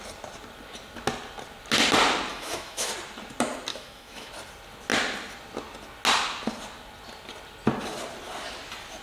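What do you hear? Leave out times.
Thin pine kumiko lattice strips clicking and knocking as they are pressed into their interlocking notches by hand. The knocks come irregularly.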